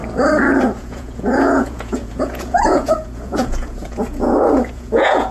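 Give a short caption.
Three-week-old F2b Bordoodle puppies making short, scattered grunts and small growls.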